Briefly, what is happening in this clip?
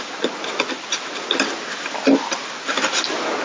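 Small plastic toy-building parts being handled and fitted together: irregular light clicks, taps and rubbing as window panels are pressed onto the frame and pinned with small pegs.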